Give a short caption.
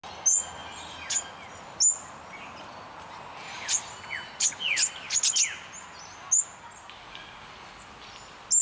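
Double-eyed fig parrot calling: a rapid run of short, sharp, high-pitched chirps.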